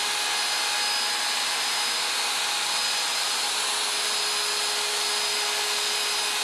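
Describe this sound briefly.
Electric handheld router running at full speed with a steady high whine as its bit cuts a groove into a high-density polyethylene cutting board, pushed along a clamped straight edge.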